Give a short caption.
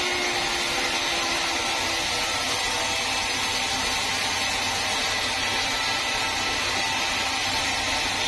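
Band sawmill running, its blade cutting through a dry mahogany log.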